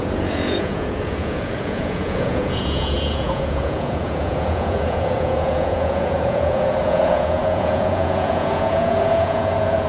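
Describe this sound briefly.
Hino 500 truck's diesel engine running on the move, heard from inside the cab as a low rumble with a whine that rises and falls gently.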